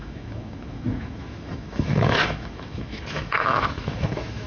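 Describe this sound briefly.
Pages of a hardback picture book being turned: three short rustles of paper, the first a quick double one and the loudest.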